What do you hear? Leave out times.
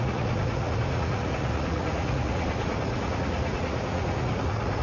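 Diaper production line running at speed: a steady, dense machine noise with a constant low hum.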